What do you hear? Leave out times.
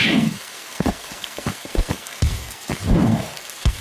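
A quick, irregular run of sharp hits and thuds, with a few rushing whooshes swelling in between.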